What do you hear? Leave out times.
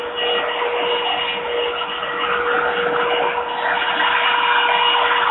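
Steady rushing background noise with a constant hum, without bird calls.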